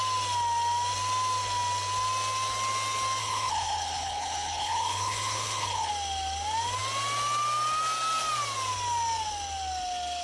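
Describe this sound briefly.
Small 3D-printed air raid siren driven by a 775 DC motor on low power, wailing: one tone that slowly rises and dips with the motor's speed.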